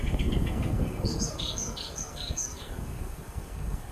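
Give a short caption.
Small songbirds chirping and singing in short high phrases.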